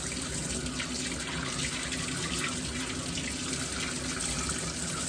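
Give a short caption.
Water running steadily from a kitchen faucet into a stainless steel sink, splashing over a hand held under the stream.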